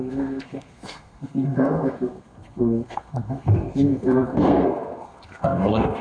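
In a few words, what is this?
voices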